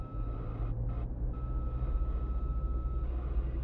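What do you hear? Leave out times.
Engine and road noise inside a slowly moving car: a steady low rumble that swells several times.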